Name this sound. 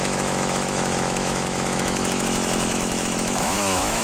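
chainsaw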